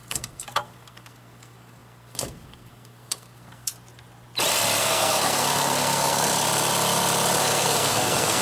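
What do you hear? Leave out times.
Cordless jigsaw cutting through a twin-wall polycarbonate greenhouse panel. A few light clicks and knocks come first.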